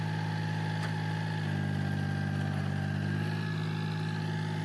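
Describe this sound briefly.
Powertrac Euro 439 tractor's diesel engine running steadily while it drives the hydraulic tipper.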